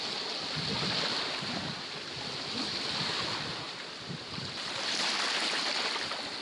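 Small waves washing onto a sandy shore, a soft hiss that swells and eases every couple of seconds.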